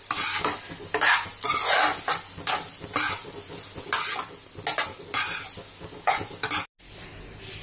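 Spatula scraping and stirring cooked rice in a non-stick kadai while the rice sizzles as it fries in ghee, with irregular scrapes about two to three a second. The stirring stops abruptly about six and a half seconds in.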